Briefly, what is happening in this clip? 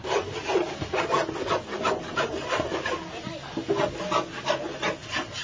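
Hand work on wooden acoustic guitar bodies.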